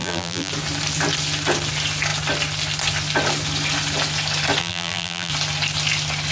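Pieces of mutton sizzling in hot oil in a nonstick kadai while a spatula stirs them. The spatula scrapes and taps against the pan every second or so. A steady low hum runs underneath.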